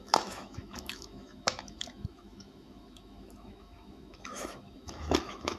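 A person biting into and chewing crispy spicy fried chicken, with sharp crunches: one a little under half a second in, another about one and a half seconds in, and several close together near the end.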